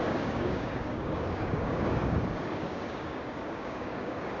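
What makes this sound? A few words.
wind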